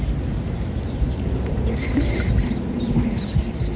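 Birds chirping faintly over a low, steady outdoor rumble.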